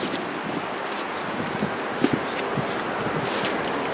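Steady outdoor background hiss with a few faint clicks and scuffs, one shortly after the start, one about two seconds in and one near the end.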